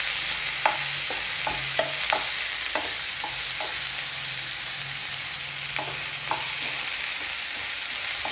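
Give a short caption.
Chopped onions and curry leaves sizzling in oil in a kadai as they are sautéed to soften, stirred with a wooden spatula that scrapes and taps against the pan at irregular moments.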